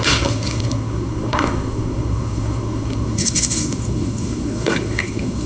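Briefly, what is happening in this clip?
Scattered clicks, taps and short rustling clatters of small plastic toy-shaped containers and a squeeze tube being handled and opened over a glass dish, with a few louder clusters along the way. A steady low hum runs underneath.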